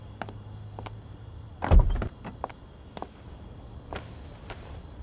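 A car door being worked: light clicks of the handle and latch, and one heavy low thud about one and a half seconds in, over a faint low hum.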